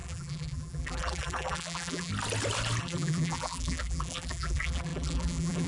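A hooked sheepshead splashing at the water's surface beside a kayak as it is grabbed by hand and lifted out, a flurry of splashes and dripping water that is loudest about one and a half to two and a half seconds in and then tails off.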